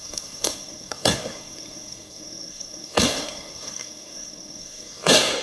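Three hard knocks of a thick stick struck on wood, about two seconds apart, after a lighter tap. The last knock is the loudest and rings out briefly. It is a three-strike wood knock, knocked as a signal into the woods.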